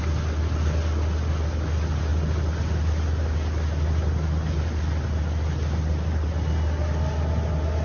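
Motorboat engine running steadily at cruising speed, a low drone under the constant rush of water past the hull.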